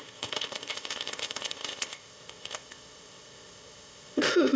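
Rapid light clicking, like typing on a computer keyboard, for about two seconds, then it stops. Near the end a loud voice breaks in.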